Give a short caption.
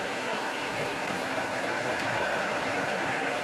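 Fiat-Hitachi D180 crawler bulldozer's diesel engine running steadily as the machine drives forward on its tracks.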